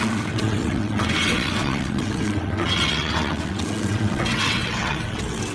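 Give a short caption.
Vertical bag-packing machine running.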